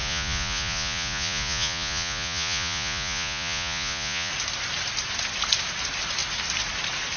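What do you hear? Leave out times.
Steady, continuous rain: a dense patter of many separate drops ticking, with a low steady rumble underneath.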